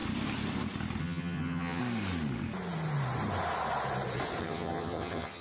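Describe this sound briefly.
Rally car engines at full throttle, cut together from several crash clips.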